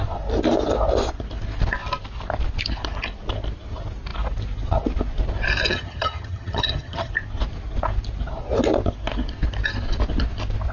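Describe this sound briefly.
Close-miked eating of spicy noodle soup.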